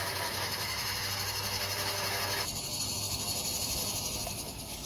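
Rough Country electric winch on a Jeep Gladiator running, reeling in its line through a pulley ring under a 2-to-1 pull, with a steady grinding motor and rope noise over a low hum. It eases off near the end.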